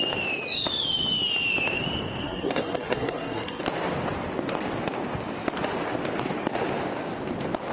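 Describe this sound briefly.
Street fireworks.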